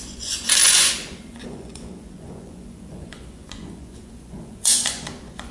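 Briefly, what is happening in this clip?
Hard plastic knocks and scraping from the motor end cap of a Bosch GKS 140 circular saw being pushed and worked by hand onto the motor housing over the spring-loaded carbon brushes.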